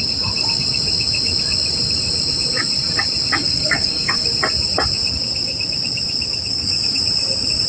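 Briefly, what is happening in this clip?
Night-time chorus of crickets and other insects: steady high-pitched trilling.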